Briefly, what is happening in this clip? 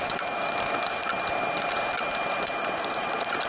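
Small steel machine screws being handled and set by hand into holes in the sled's aluminum plate.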